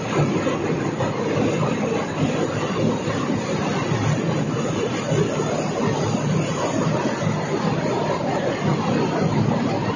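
Heavy rain pouring down: a loud, steady, unbroken rush of rainfall.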